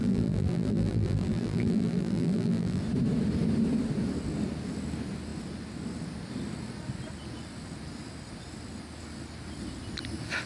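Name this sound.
thunder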